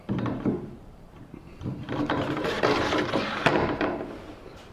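White PVC pipe guide being slid onto a boat trailer's guide post: a brief scrape, then from about two seconds in a longer scraping slide of plastic on the post, ending in a sharp knock.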